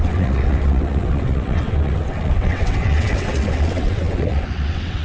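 Low, uneven rumble of a vehicle moving slowly along a street.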